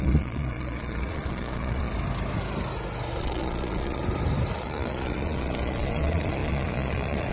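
Mud-Skipper surface-drive mud motor running under way on a 14-foot boat, a steady engine drone that slowly grows louder as the boat comes closer.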